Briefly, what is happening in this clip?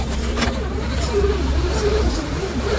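Electric motor and drivetrain whine of a 1/10 scale RC crawler driving through beach sand. The pitch wavers up and down with the throttle as it comes close, over a steady low wind rumble on the microphone.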